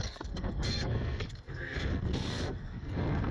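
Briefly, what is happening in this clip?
Wind rushing over the onboard microphone of a SlingShot reverse-bungee ride's capsule as it swings, coming in repeated surges.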